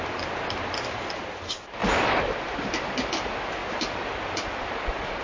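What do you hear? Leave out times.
Trail-camera outdoor sound.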